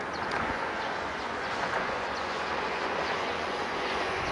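Steady outdoor noise over open country, with faint short high chirps now and then.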